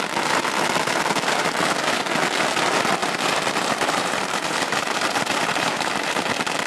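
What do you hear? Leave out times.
Long strings of small firecrackers going off on the ground: a loud, dense, unbroken crackle of rapid bangs.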